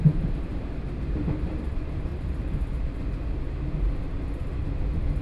from Shulin Station to Banqiao Station, Zoom H4n+ Soundman OKM II
New Taipei City, Taiwan, 11 September 2013